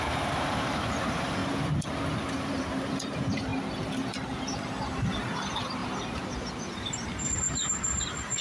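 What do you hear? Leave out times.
Street traffic.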